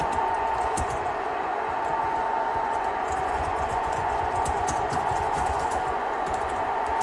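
Light, scattered clicks of typing on a computer keyboard over a steady background hum with a constant tone.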